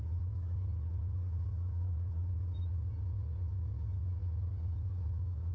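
Tractor engine running at a steady speed under load while pulling a square baler, heard as an even, low drone.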